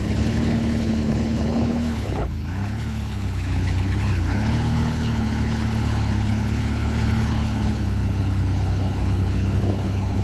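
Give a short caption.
ATV engine running under way, its note rising and falling with the throttle.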